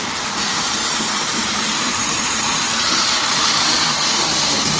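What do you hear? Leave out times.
Toy train running around a plastic track loop.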